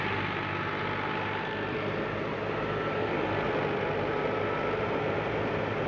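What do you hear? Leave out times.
Ghazi 65 hp tractor's diesel engine running steadily under load while driving a wheat thresher, with steady whining tones from the machinery above the engine note.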